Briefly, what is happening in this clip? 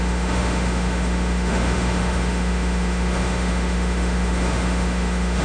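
Steady electrical mains hum with a layer of hiss on an idle audio line.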